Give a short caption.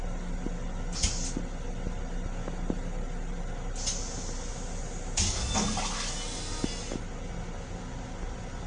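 Toilet in a Long Island Rail Road M7 railcar restroom flushing: a series of hissing rushes of water and air.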